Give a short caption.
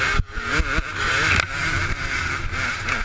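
KTM 200 EXC two-stroke single-cylinder engine revving hard and falling back again and again as it is ridden through the gears, heard from a helmet-mounted camera. Wind buffeting and several sharp knocks from the bike working over the rough track come through with it.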